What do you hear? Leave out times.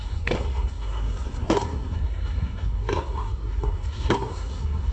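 Tennis rally on a clay court.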